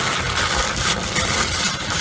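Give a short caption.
White paper crinkling and rustling as it is folded and wrapped by hand, in a quick run of short crackles.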